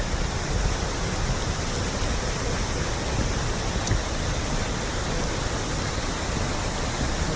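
Stream rushing over rocks: a steady, loud, even roar of running white water.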